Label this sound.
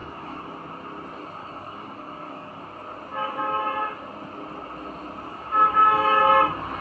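vehicle horn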